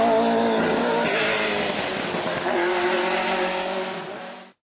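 Judd V8 race engine of a BMW E36 hillclimb car revving hard through a bend. The pitch drops about a second in, then climbs again. The sound fades and cuts off abruptly near the end.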